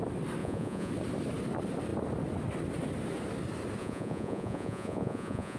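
Sea surf washing and breaking over rocks, a steady rushing noise, with wind buffeting the microphone.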